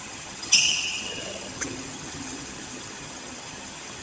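Badminton racket striking a shuttlecock once with a sharp, ringing ping of the strings about three-quarters of a second in, followed about a second later by a much fainter click.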